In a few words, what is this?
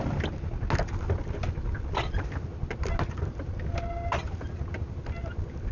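knocks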